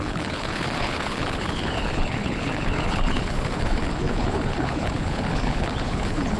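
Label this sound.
rain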